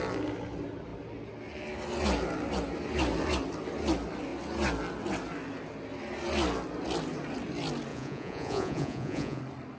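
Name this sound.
race car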